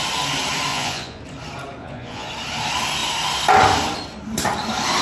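Competition robot's small electric drive motors whining steadily as it drives under a programmed routine, easing off about a second in and picking up again, with a loud clack about three and a half seconds in and a smaller knock shortly after.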